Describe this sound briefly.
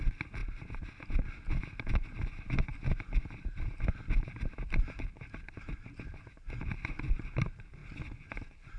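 Irregular footfalls and knocks on rock and loose stones, picked up close by an action camera carried by a runner, over a faint haze of noise.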